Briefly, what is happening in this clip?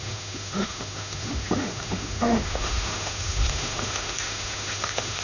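Onions, chillies and curry leaves sizzling in oil in a clay pot, with a spoon knocking and scraping against the pot as they are stirred.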